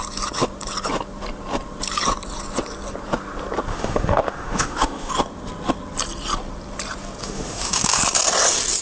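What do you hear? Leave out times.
A spoon scraping and scooping thick, packed frost off freezer shelves. Many small crunchy crackles run throughout.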